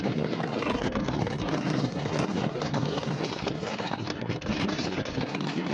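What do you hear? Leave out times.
Steady rushing noise of a moving vehicle, road and wind noise together, at an even level throughout.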